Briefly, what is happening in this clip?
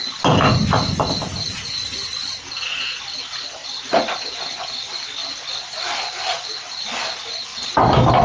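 Crickets chirping steadily in the background.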